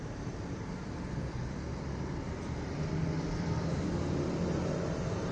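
Steady street traffic noise, with a low engine hum that grows louder about two and a half seconds in.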